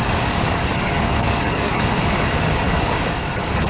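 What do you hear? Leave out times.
Steady low outdoor rumble with no clear pitch.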